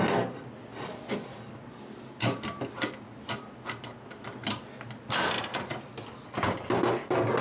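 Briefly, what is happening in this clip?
Handling noise as a Sensus iCon electric meter is worked into a meter socket: several bursts of plastic-and-metal scraping and knocking as its blades are pushed into the socket's jaws.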